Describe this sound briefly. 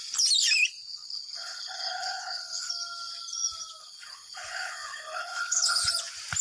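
Baby Asian small-clawed otter squeaking in several bursts of shrill, sharply falling chirps.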